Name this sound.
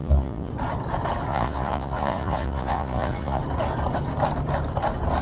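ice in cup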